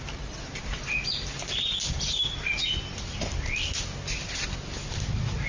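Small birds chirping in the background: scattered short, high chirps, some rising, a dozen or so over a few seconds, with a few faint clicks and rustles.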